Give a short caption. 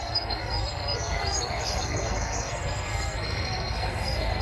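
Outdoor ambience: a steady low rumble with small birds chirping repeatedly, high and short, in the background.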